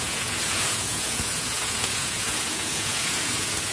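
Hakka noodles sizzling steadily in a hot pan on a high flame as they are tossed and mixed.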